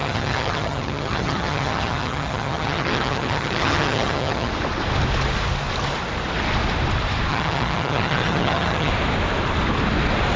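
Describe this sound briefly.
Water rushing and splashing around a tube sliding down an open fibreglass water-slide flume, with wind on the microphone.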